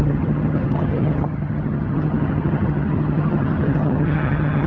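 Several motorcycle engines idling together at a standstill, close to the microphone, with a steady, fast pulsing low running note.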